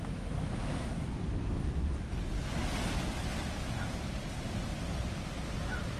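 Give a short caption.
Heavy storm surf crashing against a stone seawall.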